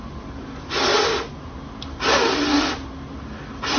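Hard breaths blown out through a surgical face mask at a lit match in a match test of how much breath the mask lets through: two bursts of breath noise about a second apart, and a third starting near the end.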